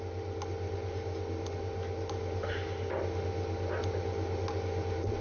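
Steady low hum with a few faint, scattered clicks of a computer mouse as a copied group is dragged in Illustrator.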